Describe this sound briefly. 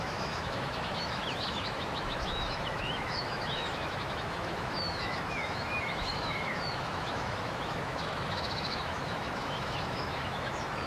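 Outdoor ambience of many small birds singing and chirping over a steady background hiss.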